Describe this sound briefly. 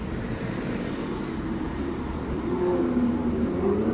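Road traffic on a city street.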